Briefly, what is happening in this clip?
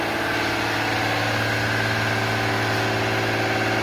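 Car wash equipment-room machinery running: electric pump motors giving a steady hum and whine over a broad mechanical noise.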